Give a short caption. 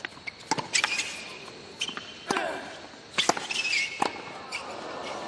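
Tennis rally.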